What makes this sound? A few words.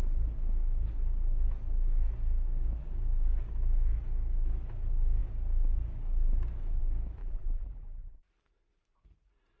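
boat engine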